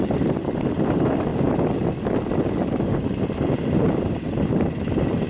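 Polaris RZR side-by-side's engine running steadily as the vehicle crawls its front wheel down into a crack in the slickrock.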